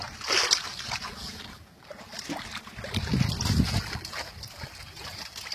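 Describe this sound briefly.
Water splashing and sloshing around a small fishing boat at sea, in irregular bursts.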